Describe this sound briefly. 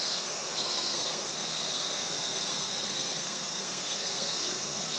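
Insect chorus in a rice field on a late-summer evening: a steady high-pitched trill.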